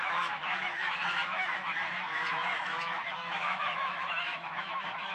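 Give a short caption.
A flock of Toulouse and white domestic geese honking and calling nonstop, many voices overlapping.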